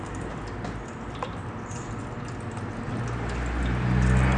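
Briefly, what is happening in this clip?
Maine Coon kitten licking and chewing at its paw and a small toy ball.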